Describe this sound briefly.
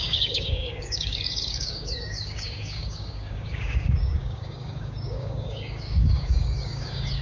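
Several garden birds singing at once, with overlapping songs, quick repeated trills and chirps throughout. Low rumbling and thumps sound underneath.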